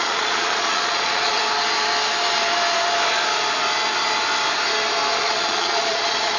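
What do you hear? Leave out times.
Home Hero robot vacuum cleaner running as it moves over carpet.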